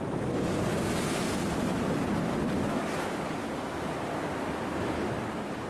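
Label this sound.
sea waves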